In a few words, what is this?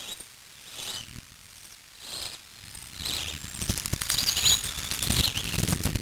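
noise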